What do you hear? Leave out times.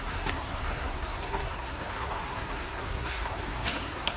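Shallow forest stream trickling over rocks, a steady hiss of running water.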